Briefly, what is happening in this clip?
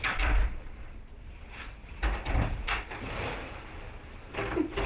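Scattered knocks and bumps, like drawers and cupboard doors being opened and shut.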